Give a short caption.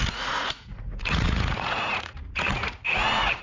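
Cordless power tool running bolts off an engine block in repeated bursts.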